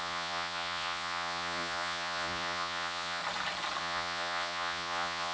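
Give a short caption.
Pieces of bull testicle frying in hot oil in a cast-iron skillet: a steady sizzle and crackle.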